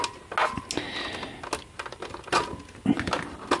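Scattered light clicks and knocks of plastic connectors and casing being handled as the leads, including a yellow RCA composite plug, are pulled out of a small portable CRT TV.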